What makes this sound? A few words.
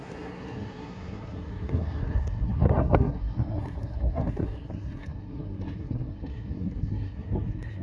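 vehicle engine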